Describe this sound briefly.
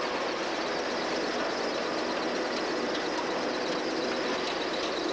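Factory machinery running steadily, a continuous mechanical noise with a light rattling clatter and faint ticks, while a stacked pack of aerated-concrete blocks is carried through the plant.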